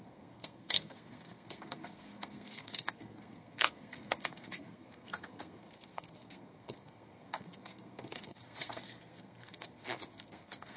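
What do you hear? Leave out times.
Hands scooping sticky slime out of a plastic compartment container and handling the plastic.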